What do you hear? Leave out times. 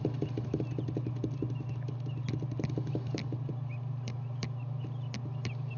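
Newly hatched Texas A&M Coturnix quail chicks peeping: short, falling peeps scattered throughout, with a couple of quick runs of several in a row, over a steady low hum.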